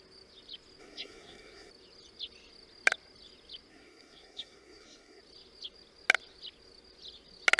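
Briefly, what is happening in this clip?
White stork clattering its bill.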